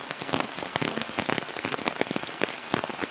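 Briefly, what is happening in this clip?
Steady rain falling on a river surface and gravel bank: a dense, even hiss of many small drop hits.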